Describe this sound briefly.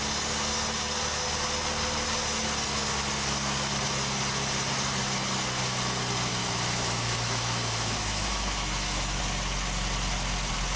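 Morris Mini's BMC A-series four-cylinder engine running on a test after a new oil-filled ignition coil is fitted.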